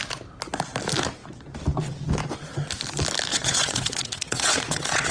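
Foil card-pack wrappers crinkling and tearing as baseball card packs are ripped open by hand, sparse at first and busier after about three seconds.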